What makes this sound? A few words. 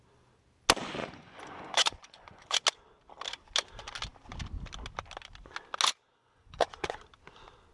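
rifle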